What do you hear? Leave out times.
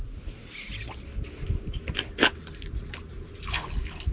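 Magnet-fishing rope being handled and pulled in hand over hand: scattered scrapes, rustles and short clicks over a low steady rumble.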